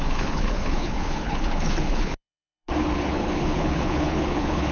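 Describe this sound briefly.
Mitsubishi bus engine running steadily under way, with road noise, heard from inside the passenger cabin.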